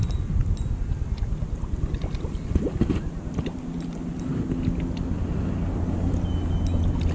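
Wind buffeting the microphone, a rumbling noise throughout. About halfway through, a steady low hum joins and runs on until near the end.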